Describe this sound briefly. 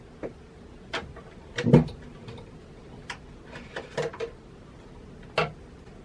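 A cat moving about on wooden wall shelves: scattered light knocks and clicks.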